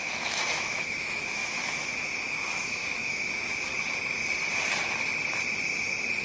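Crickets trilling faintly in one steady, unbroken high note.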